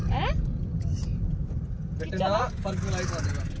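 Steady low rumble of road and engine noise inside a moving car's cabin, with short bursts of voices over it.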